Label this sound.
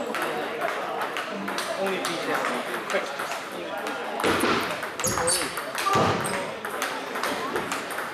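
table tennis ball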